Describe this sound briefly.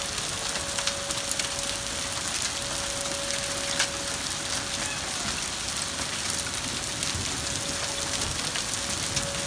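A hailstorm: heavy rain and hail falling on pavement, grass and a parked car, a steady hiss of rain with scattered sharp ticks of hailstones striking. A faint steady hum runs underneath.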